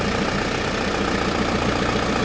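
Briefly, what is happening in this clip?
An engine idling steadily, with a constant hum.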